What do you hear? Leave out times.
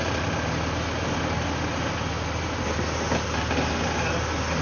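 Jeep Wrangler engine running steadily at low revs as it crawls over boulders.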